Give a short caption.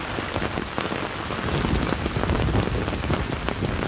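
Steady rain falling and pattering on surfaces.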